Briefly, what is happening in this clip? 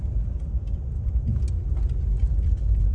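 Road and engine noise inside a moving car's cabin.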